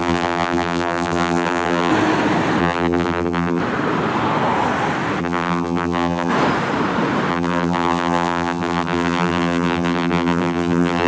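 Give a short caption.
Double-stack intermodal freight train's well cars rolling past, a steady rumble of steel wheels on rail, with cars passing on the road in front.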